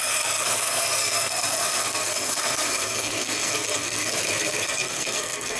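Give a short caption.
Bandsaw running and cutting through a thin wooden board, with a steady motor hum under the rasping of the blade.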